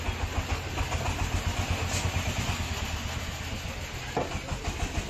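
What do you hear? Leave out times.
An engine running steadily nearby, a low rumble with a fast, even throb.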